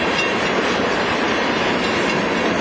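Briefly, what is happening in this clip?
Freight train of covered hopper and tank cars rolling steadily past at a grade crossing: a continuous rumble and clickety-clack of steel wheels over the rails.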